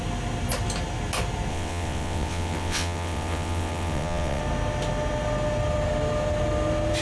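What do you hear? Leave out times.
Inside the cab of a Bombardier TRAXX BR 186 electric locomotive running light: a steady low rumble from the running gear under a steady electric whine of several tones.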